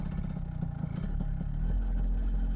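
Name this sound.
scooter engine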